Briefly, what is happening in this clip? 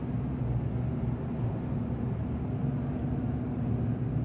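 Large kitchen knife cutting raw potatoes into fry sticks, its blade knocking on a plastic cutting board: scattered single knocks.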